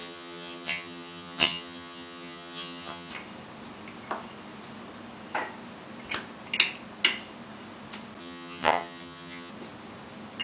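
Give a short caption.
Wooden rolling pin rolling dough on a countertop, with scattered wooden clicks and knocks as the pin and its handles are set down, lifted and shifted.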